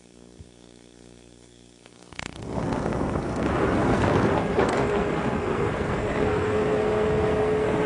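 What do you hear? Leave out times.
Model airplane's nose propeller and motor running steadily, heard from the onboard camera, with a steady whine over the noise.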